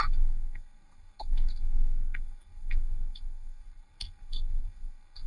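Computer keyboard keys clicking as code is typed, about a dozen scattered, uneven keystrokes over a low rumble.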